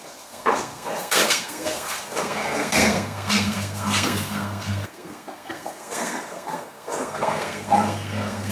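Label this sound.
cupboard door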